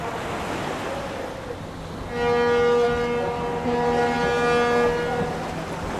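A ship's horn sounds one long, steady blast of about three seconds, starting about two and a half seconds in, over a rushing hiss of wind and sea.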